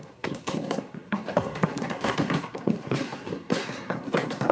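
Hands tapping and knocking on the plastic front wheel-arch liners of a Toyota Sienta, one of them lined with aluminium-faced bitumen flashband for sound damping. The knocks come as a quick, irregular run.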